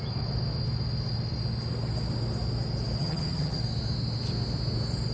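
Steady low rumbling drone with a continuous high-pitched insect buzz above it.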